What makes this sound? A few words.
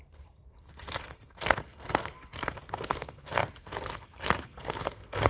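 training flag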